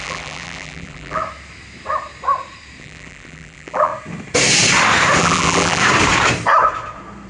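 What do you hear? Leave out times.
A small dog barking at the train in a run of short yaps under a low running rumble.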